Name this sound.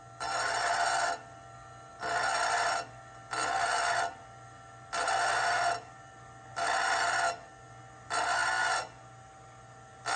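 bench grinder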